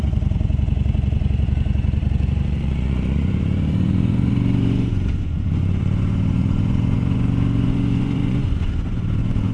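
A 2014 Harley-Davidson Dyna Fat Bob's air-cooled V-twin engine pulls away under acceleration. Its pitch holds low at first, then rises through the gears, with a brief drop at an upshift about five seconds in and another about nine seconds in.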